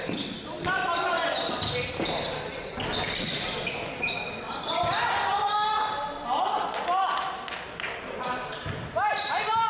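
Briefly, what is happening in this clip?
A basketball bouncing on a hardwood gym floor during a game, with players' voices calling out across the court, all echoing in a large indoor hall.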